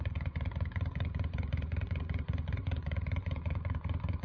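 Polaris Sportsman ATV engine idling steadily with a fast, even exhaust pulse, heard close to a muffler whose baffle has been drilled out for a straight-through, louder note.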